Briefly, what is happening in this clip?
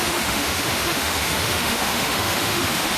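Mountain stream rushing in white-water cascades over boulders, a steady, unbroken sound of falling water.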